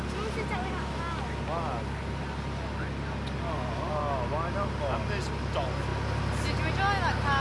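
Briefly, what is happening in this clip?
Speedboat engine running steadily at low harbour speed, a constant low drone.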